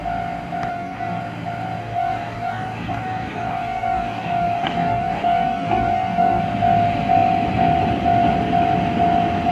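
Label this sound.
level crossing bell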